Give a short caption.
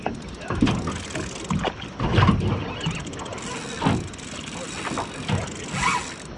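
Spinning fishing reel working as an angler fights a hooked fish, the reel's winding and drag running in irregular spells, mixed with knocks and bumps around the boat and indistinct voices.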